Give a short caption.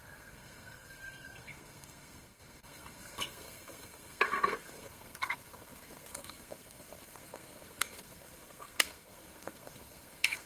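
Several sharp clinks of metal utensils against pots and dishes while soup is served, over a steady hiss, with a few short chirps.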